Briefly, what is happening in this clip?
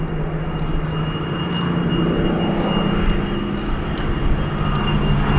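A formation of Supermarine Spitfires and Hawker Hurricanes flying past, their Rolls-Royce Merlin V12 piston engines running together.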